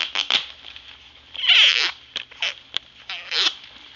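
Squeaks made with a sweaty hand rubbing against the microphone. A quick run of short squeaks comes first, then a longer squeak falling in pitch about two seconds in, a few short clicks, and another falling squeak near the end.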